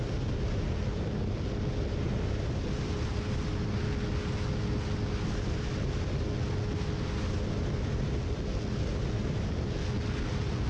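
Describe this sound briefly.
Suzuki motorcycle engine held at high revs in sixth gear at around 160 km/h, a steady drone that keeps one pitch. Heavy wind buffeting on the microphone runs over it.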